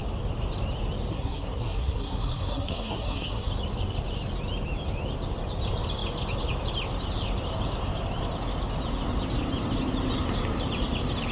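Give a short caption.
Many small birds chattering together in a dense, continuous mass of short high chirps, over a steady low background rumble.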